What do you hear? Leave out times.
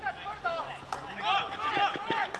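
Voices calling out across a field hockey pitch, with sharp clacks of hockey sticks striking the ball.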